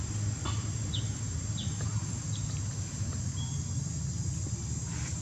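Outdoor ambience: a steady high insect drone over a low rumble, with several short high chirps about a second apart.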